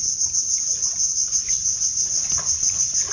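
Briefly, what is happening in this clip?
Steady, shrill chirring of an insect chorus, high-pitched with a fast pulsing texture, over faint clicks and handling noises.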